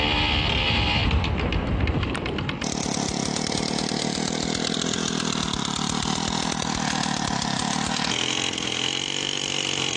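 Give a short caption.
Small 50cc engine of a motorized bicycle running with a rapid buzzing.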